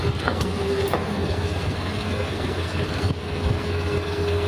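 Hitachi hydraulic excavator's diesel engine running steadily with a low drone and a steady higher whine as it digs and loads soil, with a few faint knocks.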